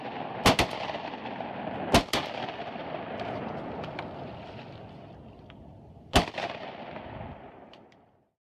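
Several duck hunters' shotguns firing at ducks overhead: a pair of quick shots about half a second in, another pair about two seconds in, and a last single shot a few seconds later. A steady hiss lies behind the shots, fading away before the sound cuts off near the end.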